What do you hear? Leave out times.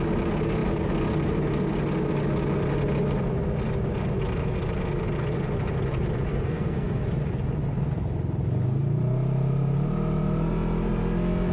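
2018 Polaris XP 1000 High Lifter side-by-side driving in 2WD, heard from under the front end.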